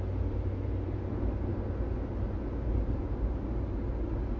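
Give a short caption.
Steady cabin noise inside a Daihatsu Gran Max van at highway speed: engine drone with tyre and road rumble.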